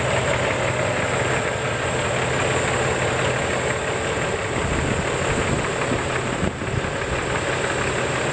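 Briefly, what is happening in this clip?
Heavy diesel truck engine idling steadily, a constant low drone with a broad rushing noise over it.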